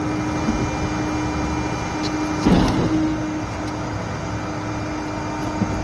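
Steady drone of an idling truck engine with a constant hum. About two and a half seconds in, cardboard boxes clatter and scrape as they are grabbed and lifted.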